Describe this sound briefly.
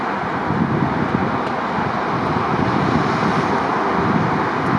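Jet engines of an Airbus A319 airliner on final approach, heard as a steady, even noise from the distant twin-jet, with wind gusting on the microphone.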